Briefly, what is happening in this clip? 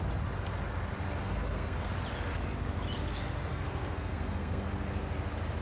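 Outdoor garden ambience: a steady low rumble with scattered short bird chirps.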